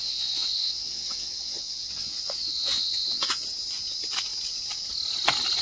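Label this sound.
insects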